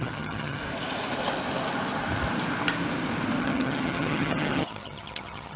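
A car passing close, its engine and tyre noise growing steadily louder, then cutting off suddenly about five seconds in.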